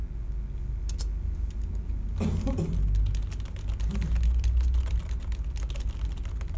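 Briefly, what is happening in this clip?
Computer keyboard typing.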